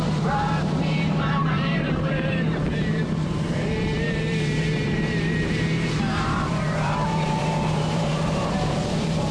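Motorboat running steadily at speed, its engine holding one even tone under the rush of wind and water off the hull.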